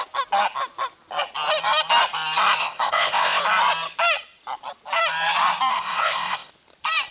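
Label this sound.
goose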